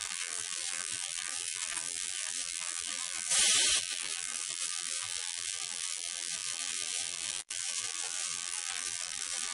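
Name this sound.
frying food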